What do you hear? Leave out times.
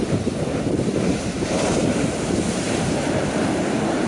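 High, storm-driven surf breaking and washing up the sand in a steady rush.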